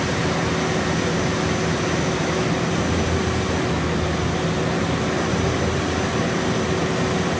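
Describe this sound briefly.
Caterpillar C15 diesel engine of a boom truck running steadily while it drives the crane's hydraulics, the boom swinging and extending.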